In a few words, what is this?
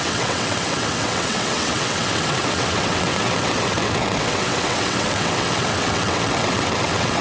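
RF detector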